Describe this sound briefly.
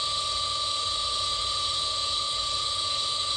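ABB ACQ580 variable frequency drive running its motor at 50 Hz output: a steady high electrical whine over a hiss.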